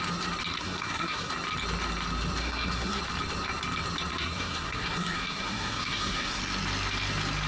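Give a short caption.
Traditional stone mill grinding wheat into flour: the turning millstone runs steadily while the hopper's feed fitting rattles against it in rapid, dense ticks.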